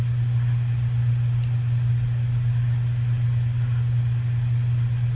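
Steady low-pitched hum with a faint hiss over it, unchanging throughout.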